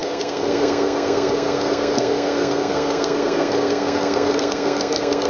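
Potato, minced pork and egg patties shallow-frying in hot oil in a pan: a dense, steady sizzle of many small crackles, with a steady hum underneath.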